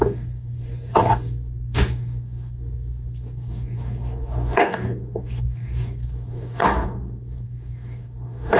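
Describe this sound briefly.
Kitchen knife cutting a papaya on a wooden cutting board.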